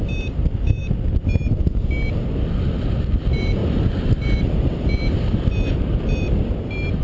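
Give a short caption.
Airflow buffeting the microphone in a paraglider's flight, a steady low rush.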